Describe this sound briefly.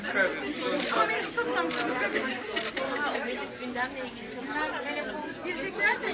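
Several people talking at once: overlapping conversational chatter with no single voice standing out.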